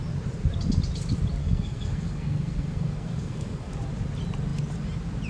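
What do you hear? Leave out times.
Outdoor ambience: a steady low rumble of wind on the microphone.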